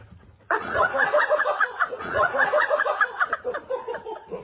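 A person laughing in a quick run of pulses that starts suddenly about half a second in and tails off near the end.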